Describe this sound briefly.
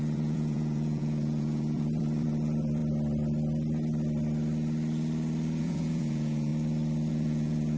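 A fishing boat's engine running steadily at a constant speed, loud and even.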